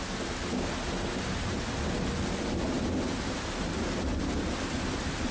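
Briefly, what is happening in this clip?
Thunderstorm.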